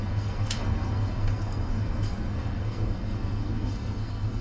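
Steady hum and rush of air from an electric blower running without change, with one light click about two-thirds of a second in.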